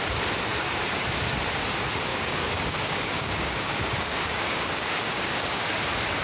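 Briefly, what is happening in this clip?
Torrential rain from storm Isaías falling steadily, an even hiss.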